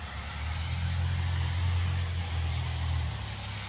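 A car driving past, its engine hum and road noise growing to a peak about two seconds in and then fading.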